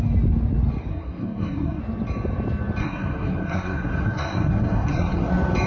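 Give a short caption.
Amtrak passenger train arriving at a station.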